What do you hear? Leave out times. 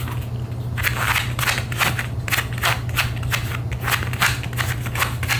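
A Pomeranian crunching dry food.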